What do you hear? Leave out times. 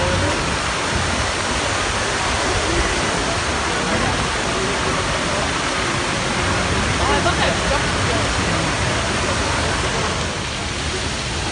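Steady, even rush of running water from the pond's water feature, with faint voices of people in the background.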